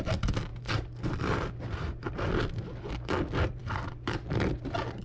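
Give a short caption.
A knife sawing through a crusty sourdough loaf on a plastic cutting board.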